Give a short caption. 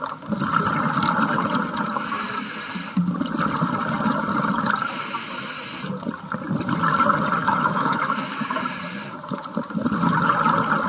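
Scuba diver breathing through a regulator, heard underwater.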